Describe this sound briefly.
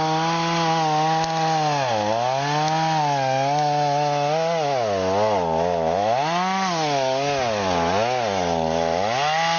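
Chainsaw cutting into tree trunks, its engine revving up and down under load in long pulls and falling back to idle between cuts.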